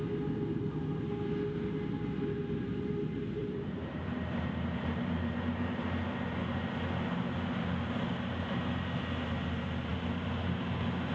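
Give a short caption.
Krone Big X 850 forage harvester and tractors working in a maize field: a steady, loud, deep engine drone with the rush of the chopping header.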